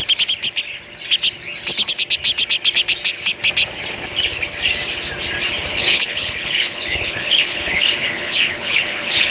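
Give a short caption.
A flock of caged budgerigars chattering, a dense unbroken run of rapid chirps, warbles and squawks from many birds at once.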